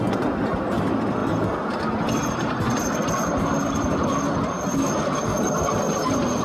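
Ride-on miniature park train running along its track, heard from aboard: a steady rumble and rattle of the wheels on the rails, with a thin high steady tone joining about two seconds in.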